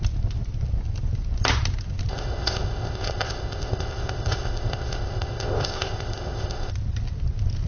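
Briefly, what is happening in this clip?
Wood logs burning in a fireplace: irregular sharp crackles and pops over a low, steady rumble.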